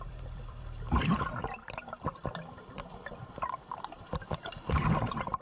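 Scuba diver's exhaled breath bubbling out of the regulator underwater, gurgling in two surges: about half a second in and near the end. Many small clicks and pops are scattered throughout.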